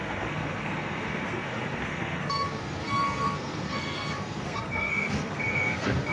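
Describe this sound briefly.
Heavy truck diesel engines running steadily.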